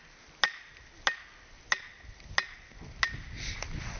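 A wooden stake being driven into the forest floor with blows from the back of an axe head: about seven even, sharp knocks on wood, roughly three every two seconds.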